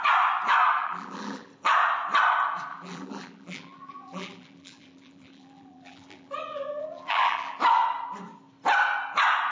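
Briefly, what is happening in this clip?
A dog barking in bursts of several quick barks.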